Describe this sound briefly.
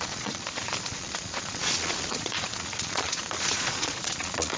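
Campfire of damp, rotten sticks and fire starters crackling with irregular sharp pops as it catches, over a steady hiss of rain.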